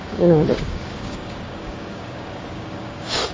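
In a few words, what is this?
voice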